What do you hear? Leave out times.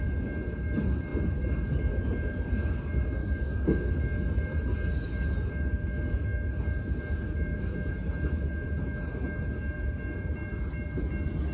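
Boxcars of a long freight train rolling past: a steady, loud rumble of steel wheels on the rails with scattered clicks and knocks. A steady high-pitched tone sounds over it throughout.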